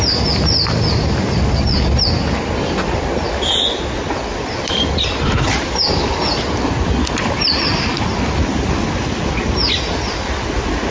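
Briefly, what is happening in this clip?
Small birds chirping.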